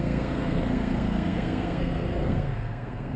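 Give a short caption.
City street noise from a camera on a moving bicycle: steady low road and wind rumble.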